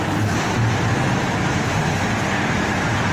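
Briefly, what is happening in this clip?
Steady background hum of a busy indoor shopping-mall atrium, an even wash of echoing noise from the hall and the people in it.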